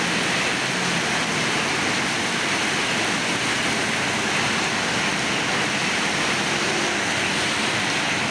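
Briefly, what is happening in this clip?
Heavy tropical downpour falling steadily on a wet asphalt street, a loud, even hiss of rain.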